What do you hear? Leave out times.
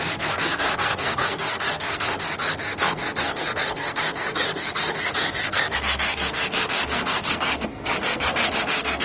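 Air-powered dual-action orbital sander running steadily on body filler over a steel trunk lip.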